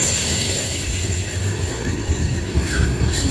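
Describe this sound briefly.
Tank cars of a freight train rolling past at close range, steel wheels rumbling and hissing on the rails with a thin, high wheel squeal at times.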